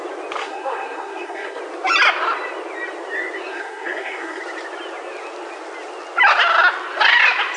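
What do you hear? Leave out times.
Blue-and-yellow macaw squawking.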